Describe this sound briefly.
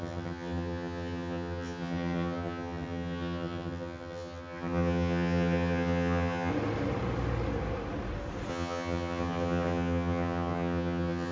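Mercedes-Benz Citaro O530 bus's OM906LA turbo-diesel straight-six engine and automatic gearbox running, heard from inside the passenger saloon.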